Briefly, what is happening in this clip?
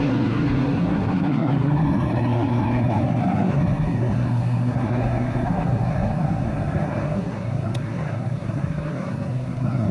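Lockheed Lodestar's twin radial engines and propellers on a low flyby.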